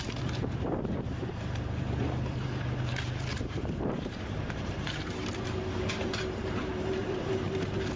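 Boat engine running steadily, its pitch shifting about three and a half seconds in, with a few knocks from the cray pot being handled.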